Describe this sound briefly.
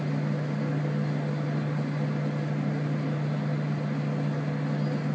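A steady low mechanical hum with a faint hiss, unchanging throughout.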